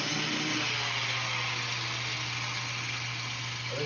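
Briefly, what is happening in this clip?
Handheld power grinder shaping a Mustang's rear bumper around the exhaust tip.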